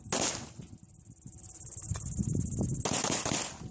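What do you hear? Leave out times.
Gunshots, about eighteen sharp cracks at uneven intervals, some single and some in quick runs of three or four, over a steady high insect drone.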